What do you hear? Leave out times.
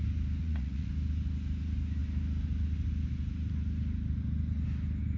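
A steady low rumble with a hum in it, unchanging throughout.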